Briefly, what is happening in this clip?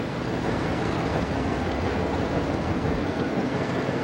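A passenger ship's engine running steadily while under way, mixed with the rush of water along the hull.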